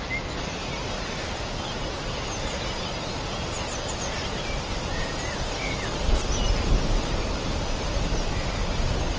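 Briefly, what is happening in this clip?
Lakeside outdoor ambience: a steady hiss of background noise with small birds chirping now and then.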